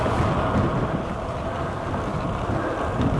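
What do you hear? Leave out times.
Wind buffeting the microphone of an action camera on a moving bicycle: a loud, steady low rumble.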